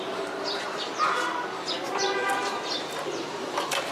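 Chinese hwamei singing: a continuous run of varied whistles, chirps and quick falling notes, with a few sharp clicks near the end.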